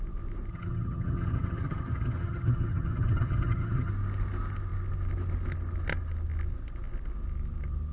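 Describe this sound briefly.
Turbocharged Audi A4 3.0L V6, heard from inside the cabin, running at low speed.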